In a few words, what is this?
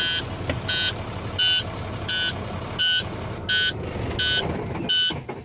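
warning buzzer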